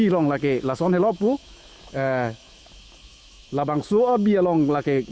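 A man talking in short phrases, over a steady high-pitched buzz of insects.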